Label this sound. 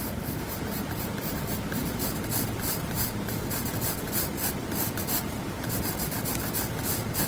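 pencil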